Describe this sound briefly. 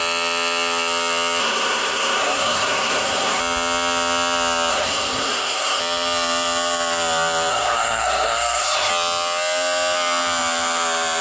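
Small handheld electric razor buzzing steadily as it shaves pilled fibres off fabric headliner, its pitch sagging slightly a couple of times.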